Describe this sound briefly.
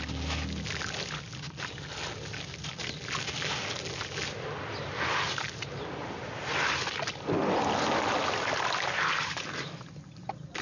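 Hands crumbling coarse, gritty blocks under water in a basin.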